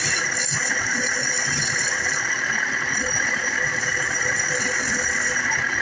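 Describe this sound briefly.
Wood lathe spinning a wooden blank under a hand-held chisel: a rattling, scraping cut over a steady high whine.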